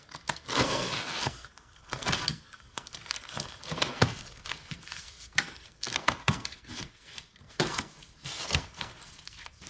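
Large cardboard shipping box being opened by hand: cardboard and packing tape tearing and crinkling as the end flaps are pulled open, with scattered knocks and thunks as the box is handled.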